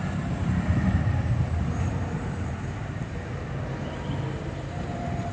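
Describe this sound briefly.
Outdoor street ambience: a steady low rumble of distant traffic, with a few faint higher sounds now and then.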